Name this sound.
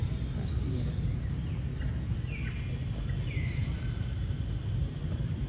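outdoor ambience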